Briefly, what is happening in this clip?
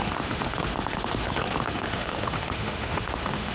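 Rain falling steadily, with many individual drops ticking close by.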